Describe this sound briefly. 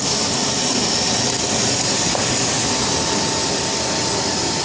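Snack pellet drying oven running: a loud, steady mechanical whir and rush from its fans, burner and conveyor.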